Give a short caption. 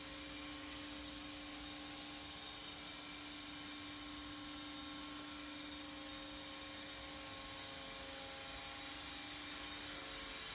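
Steady machine hum with several constant tones and a high-pitched whine.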